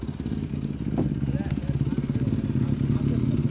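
Motocross bike engines running steadily in the background, a low continuous hum. A single sharp click about half a second in.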